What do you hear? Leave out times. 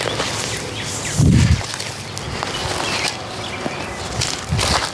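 Spade digging up plants in a mulch bed: wood mulch and soil crunching and scraping in a string of short clicks.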